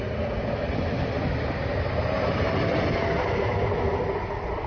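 Electric multiple-unit trains running: a Newag Impuls 2 pulling out of a station, then a Stadler Flirt passing close, its wheel and running noise swelling about three seconds in with a faint whine. The sound cuts off suddenly at the end.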